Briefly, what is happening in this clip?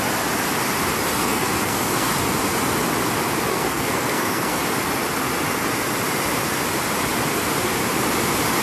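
Rough, storm-swollen surf washing in over the shallows in a steady, even rush of water.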